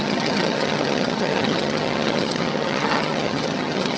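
Steady road and tyre noise of a car cruising on a highway, heard from inside the cabin through a dashcam microphone as an even rushing sound.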